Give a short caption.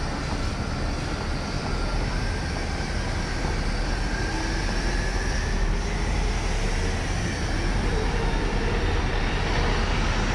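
Loud, steady rumble of heavy city traffic, with a few whines gliding up and down over it.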